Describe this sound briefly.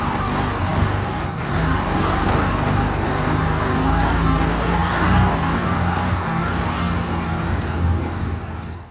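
A vehicle engine running steadily with road noise as it drives, a low drone under a broad rush of noise.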